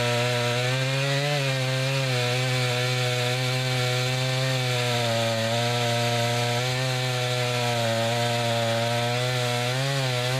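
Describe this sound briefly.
Husqvarna 440e two-stroke chainsaw running at full throttle while cutting through a log, its pitch wavering under load.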